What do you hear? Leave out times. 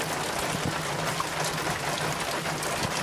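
Steady rain falling and pattering on surfaces, with many small drips over a steady low hum.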